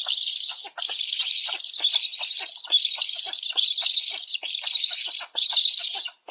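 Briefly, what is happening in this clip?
Young black storks begging for food at the nest, a dense chorus of hoarse, wheezy calls in rapid bursts broken by short gaps, with quick clicks and rustling underneath.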